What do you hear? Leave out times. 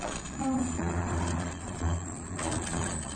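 2006 Sterling Condor garbage truck's 8.8-litre inline-six diesel running as the truck drives up, getting louder as it comes close.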